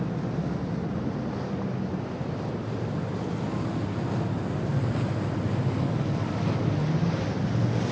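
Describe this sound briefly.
Single Yamaha outboard motor on a center-console boat running under way, its low steady hum mixed with water rushing off the hull and wake and with wind on the microphone.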